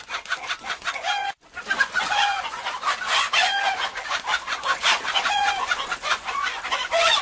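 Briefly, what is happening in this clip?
A flock of chickens clucking, many short clucks and brief calls packed together.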